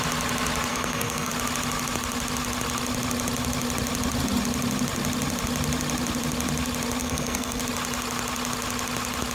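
Toyota engine idling while an inline spark tester on one ignition-coil wire snaps with each spark, a rapid, even ticking over the steady engine hum. The spark is firing normally at this point.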